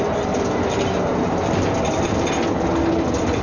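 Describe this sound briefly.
Interior of a 1949 two-axle type N tram (Konstal, German KSW wartime design) running along the track, its car body rattling and its wheels clattering over the rails.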